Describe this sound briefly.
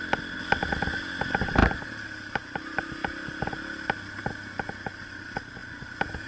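Yamaha TT-R125 dirt bike's single-cylinder four-stroke engine running at a steady trail pace, with frequent clicks and rattles as the bike bounces over the rough dirt trail.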